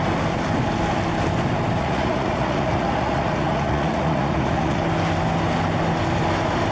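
Boat engine running steadily with a constant hum, over the rush of water and wind on the microphone.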